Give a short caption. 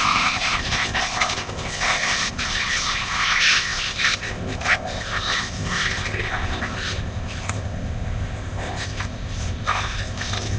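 A wheel loader's diesel engine running with a steady low drone, under a rough, irregular hissing and scraping noise from a fire hose's water jet striking burning hay bales.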